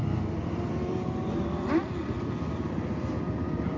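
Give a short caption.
Several small dirt-track race cars running past close by, engines revving.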